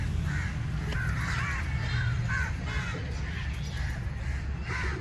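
Birds calling in many short calls, about two or three a second, with a brief lull after the middle, over a steady low rumble.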